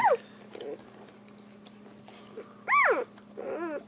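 Two-day-old Boxer puppies squealing: a loud squeal that rises and falls at the start and another about three seconds in, with shorter wavering whimpers between and near the end.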